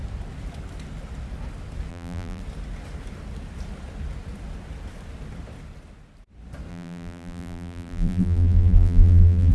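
Steady rain falling during a thunderstorm, with low thunder rumbling under it. The sound drops out for a moment about two-thirds of the way in, then a louder roll of thunder comes in near the end.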